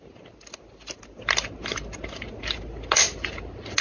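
Lipstick-coloured clear slime squeezed and kneaded in the hands, giving a string of sticky clicks and air-bubble pops that begin about half a second in. The loudest pop comes just after three seconds, and another sharp one about four seconds in.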